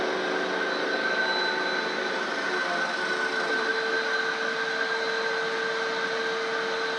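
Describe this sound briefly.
Hoover upright vacuum cleaner running steadily with a high whine as it is pushed over a floor mat.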